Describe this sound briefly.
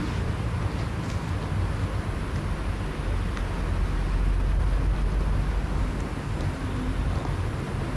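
Steady outdoor background hiss.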